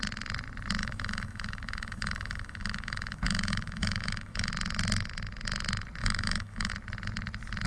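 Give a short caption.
Bicycle rolling over pavement and sidewalk concrete: a steady low rumble of tyres and wind, with a dense run of rattling clicks through most of the stretch as it goes over rough slabs and joints, easing off later.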